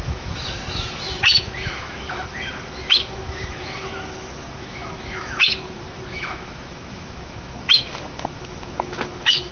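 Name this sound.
bird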